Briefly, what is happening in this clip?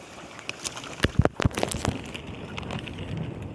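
Water splashing and lapping around a small fishing boat.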